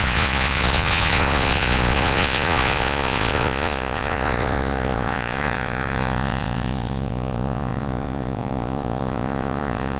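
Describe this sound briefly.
Piper Cub's piston engine and propeller on take-off.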